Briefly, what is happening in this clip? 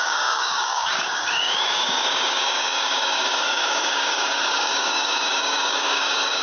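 Vintage Hitachi belt sander (about 1964, cast-aluminium housing, 100 V) running with a steady high motor whine.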